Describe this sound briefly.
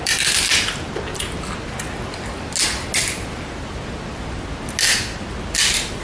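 Cooked shellfish shell crackling and snapping as it is peeled apart by hand.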